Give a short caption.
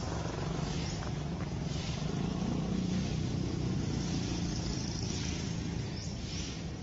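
A carpenter bee buzzing with a low drone that swells and fades as it works the flowers.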